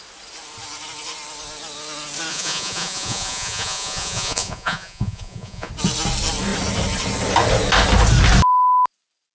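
A buzz with wavering pitch, like a fly, with a sharp click about halfway through, then a low rumble building to a loud peak that cuts off suddenly, followed by a short steady beep.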